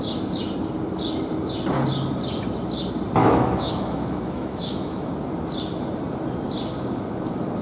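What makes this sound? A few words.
bird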